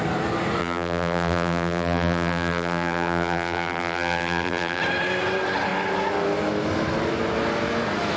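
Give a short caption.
A pack of small saloon race cars running hard around a short oval. Several engines overlap, their pitch rising and falling as the cars accelerate, lift off for the bends and pass by.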